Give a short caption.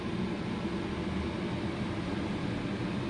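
A steady mechanical hum with a low drone running under it, even and unchanging.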